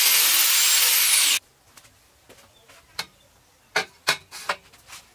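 Angle grinder with a cut-off wheel cutting through steel plate, a loud steady high hiss that stops abruptly about one and a half seconds in. Then a few sharp metallic clinks as the cut steel plate is handled on the steel bars.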